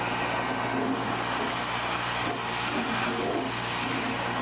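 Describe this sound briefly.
Industrial vacuum running steadily with a constant rush of air and a low hum as its floor tool picks up spilled Portland cement dust.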